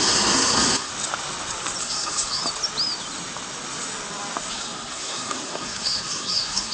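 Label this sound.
camping stove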